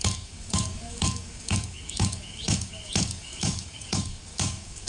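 A machete knocking down on the top of a green bamboo stake, driving it into the ground: a steady run of about eleven sharp knocks, roughly two a second, each with a faint short ring.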